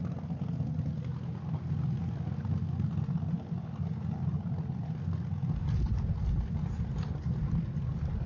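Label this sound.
wind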